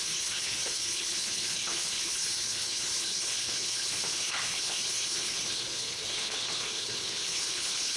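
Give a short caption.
Diced bacon sizzling steadily in a little oil in the bottom of a pressure cooker pot.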